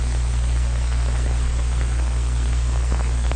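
Steady hiss and low hum of an old 16mm film soundtrack between lines of narration, with a few faint clicks and a brief click at the very start.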